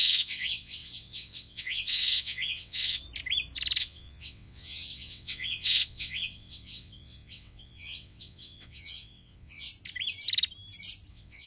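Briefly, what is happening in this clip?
Caged female red-headed prenjak giving its call, rapid bouts of sharp, high chirps.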